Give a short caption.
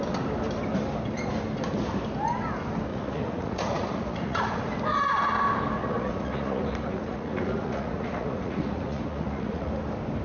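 Badminton doubles rally in a sports hall: scattered sharp clicks of racket hits on the shuttlecock and players' footwork on the court, over a steady low hum.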